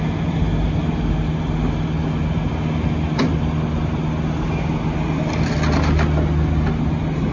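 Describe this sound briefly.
Kubota U40-6 mini excavator's diesel engine running at a steady speed while the boom and arm are worked.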